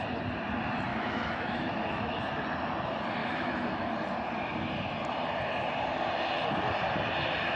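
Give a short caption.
Airbus A320 airliner's jet engines heard from a distance on final approach, a steady whine and rush.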